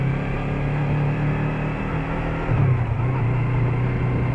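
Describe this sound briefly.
Yamaha MT-03 motorcycle engine running steadily at low street speed, heard from on the bike with wind and road noise.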